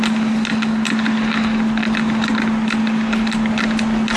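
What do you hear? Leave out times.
Scattered small clicks and scrapes of hands working with small screws and plastic parts, tightening the screws that hold a control horn on a foam RC plane's stabilizer. A steady low hum runs underneath.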